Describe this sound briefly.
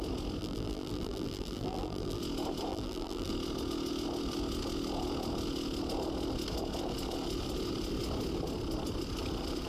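KTM 200 XC-W's two-stroke single-cylinder engine running at low, gently varying revs, heard from on the bike while riding a dirt trail slowly.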